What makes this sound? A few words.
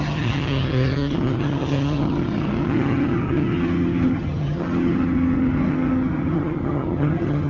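dirt bike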